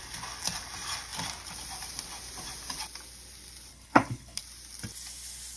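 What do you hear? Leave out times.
Wooden chopsticks stirring and scraping dried anchovies in a frying pan: a quick run of light taps and clicks.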